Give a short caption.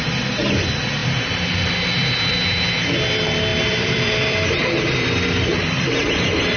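Anycubic Mega Zero 3D printer printing: its stepper motors whine in tones that change pitch in quick steps as the print head moves back and forth. Underneath runs a steady whir from the print head's cooling fan.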